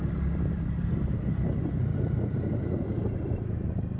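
Vehicle engine running steadily close by, a constant low drone.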